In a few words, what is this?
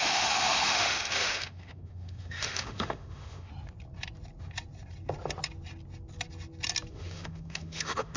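power ratchet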